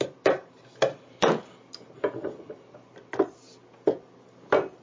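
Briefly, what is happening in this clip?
Arbor press with a fret caul seating fret wire into a guitar fingerboard.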